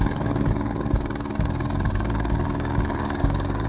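Helicopter coming in close to land, its rotor and turbine engine running loudly and steadily.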